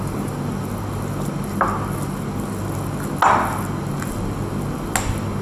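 A spoon knocking against a glass mixing bowl while a cabbage and flour batter is stirred: three sharp knocks, each ringing briefly, the middle one loudest. A low steady hum runs underneath.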